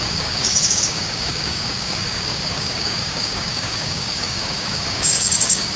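Steady, high-pitched drone of insects in forest, with two short, rapid pulsed chirping trills, one about half a second in and one near the end.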